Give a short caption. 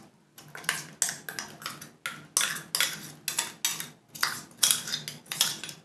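Metal spoon scraping and clinking against a mixer-grinder jar and a plastic bowl while scooping and stirring a thick ground paste.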